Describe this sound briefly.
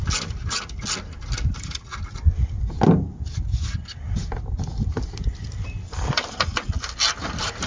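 Ratchet wrench clicking in quick, even runs as fasteners are worked out of the plastic grille frame.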